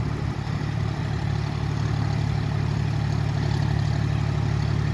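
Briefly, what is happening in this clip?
John Deere 5045D tractor's three-cylinder diesel engine running steadily under load as the tractor works a rear rotary tiller through a flooded field.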